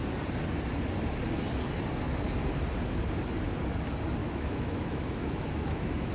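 Steady traffic noise of a busy city street: a continuous low rumble of passing cars and buses.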